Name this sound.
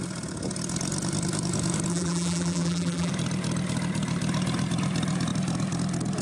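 model airplane engine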